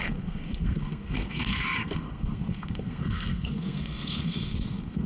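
Eating sounds close to the microphone: a utensil clicking and chewing, over a steady low rumble.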